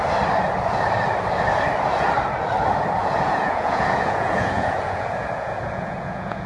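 A rake of passenger coaches running past at speed, wheels and running gear rumbling with a faint regular beat of about two a second. The sound eases off near the end as the tail of the train draws away.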